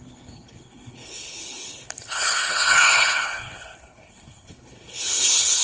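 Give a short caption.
Three loud, breathy, wheezing hisses of breath from a person.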